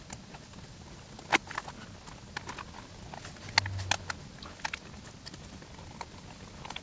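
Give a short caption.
Irregular light clicks, taps and knocks of plastic pedestal-fan parts being handled and fitted together by hand during reassembly: a screwdriver setting the back screw in the motor housing, the housing and front plate going over the shaft, and the blade being handled.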